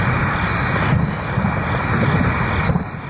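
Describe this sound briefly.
Fireworks going off at a distance: a continuous rumble and crackle of bursts, with a few sharper reports scattered through.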